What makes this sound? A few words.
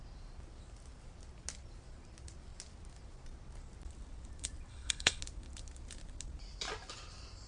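frying meat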